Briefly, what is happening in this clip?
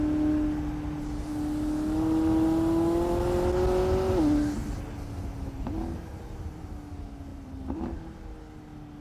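McLaren 675LT Spider's twin-turbo V8 pulling under load.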